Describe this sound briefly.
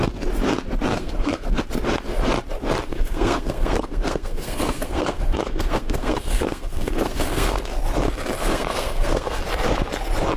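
Crunching of shaved ice close to a lapel microphone: a rapid, steady run of crisp crunches from chewing mouthfuls of the ice and a spoon scooping through a tray of it.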